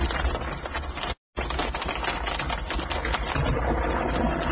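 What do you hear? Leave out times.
Rain pattering on glass: many small ticks over a steady noise, with a low rumble of wind on the microphone.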